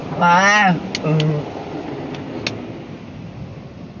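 Steady hiss of car-wash water spray on a car, heard from inside the cabin. About half a second in, a person calls out loudly with a rising and falling pitch, followed by a shorter voiced sound and a few sharp clicks.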